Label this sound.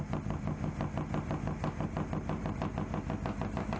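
truck engine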